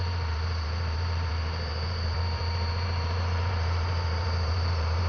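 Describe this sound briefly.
Case IH 956XL tractor's six-cylinder diesel running steadily under load while driving a round baler-wrapper picking up hay.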